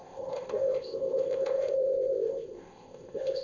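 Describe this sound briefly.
Ringneck (Barbary) doves cooing.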